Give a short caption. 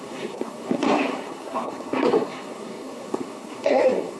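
Tennis rallies on a clay court.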